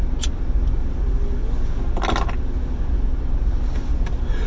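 A man smoking a cigarette: a faint click, then one short breathy puff as he exhales smoke about two seconds in, over a steady low hum.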